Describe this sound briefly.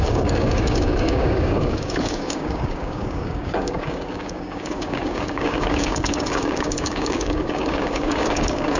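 Mountain bike on Vittoria Terreno tyres riding a dirt track, heard from an action camera.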